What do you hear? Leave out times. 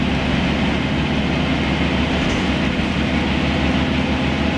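Scania N230UB bus's five-cylinder diesel engine running steadily, heard from inside the passenger saloon, with a constant hum and road noise.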